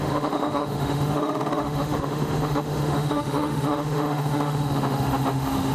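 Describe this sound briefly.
Quadcopter's electric motors and propellers whining steadily, heard close from the craft's onboard camera.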